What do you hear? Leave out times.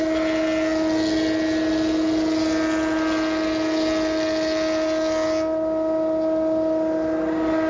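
Benchtop surface planer running with a loud, steady whine while resawn quarter-sawn white oak strips are fed through to plane off the saw marks.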